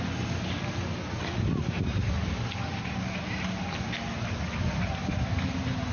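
Outdoor ambience on a handheld phone microphone while walking: a steady low rumble with faint, indistinct voices in the background.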